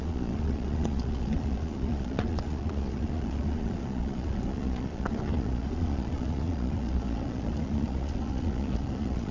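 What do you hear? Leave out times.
Steady rain pattering on wet leaves, with scattered drop ticks, over the low, even rush of river water running over rocks.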